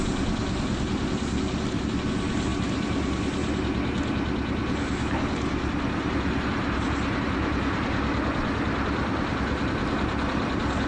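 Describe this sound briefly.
Steady hum and rumble of an electric train standing at the station with its onboard equipment running, at an even level throughout.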